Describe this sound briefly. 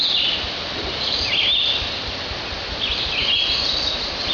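American robins singing in short, repeated phrases of high whistled notes, with other songbirds, over a steady outdoor hiss.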